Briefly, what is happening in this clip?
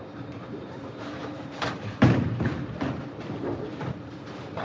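Bowling alley sounds: the steady rumble of balls rolling down the lanes, broken by loud crashes and knocks of pins and balls.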